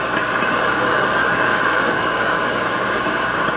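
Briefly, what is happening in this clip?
Hallicrafters shortwave receiver hissing with static through its speaker as its tuning knob is turned between stations.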